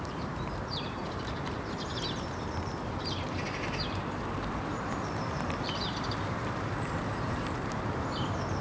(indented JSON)
{
  "title": "Contención Island Day 65 outer north - Walking to the sounds of Contención Island Day 65 Wednesday March 10th",
  "date": "2021-03-10 09:17:00",
  "description": "The Poplars High Street Salters Road Elsdon Road Henry Street Hedley Terrace\nTucked into the laurel\nas the rain begins\nto the chat of sparrows\nOn the seventh floor\nworkmen shout\nas they hand down planks\nOn a far skyline\njackdaws dot and shuffle",
  "latitude": "55.01",
  "longitude": "-1.62",
  "altitude": "64",
  "timezone": "Europe/London"
}